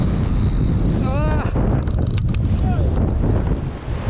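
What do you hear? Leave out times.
Strong wind buffeting the microphone over a steady rush of surf, with a few brief high-pitched rasping bursts.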